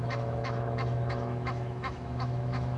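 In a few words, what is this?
goose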